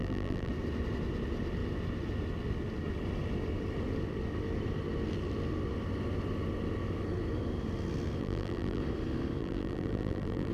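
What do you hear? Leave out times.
A group of motorcycles running steadily at highway speed, their engine notes drifting slowly up and down, under heavy wind rush.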